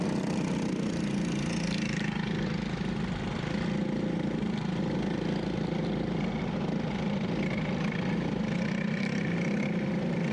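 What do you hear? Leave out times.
Briggs & Stratton LO206 single-cylinder four-stroke kart engine running at a fairly steady speed, heard close up from onboard the kart, among other karts.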